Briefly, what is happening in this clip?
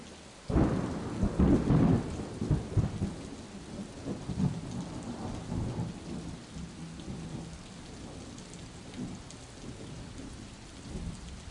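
Thunderstorm: steady rain hiss.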